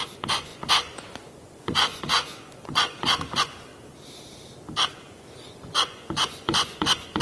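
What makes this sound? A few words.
hand scraper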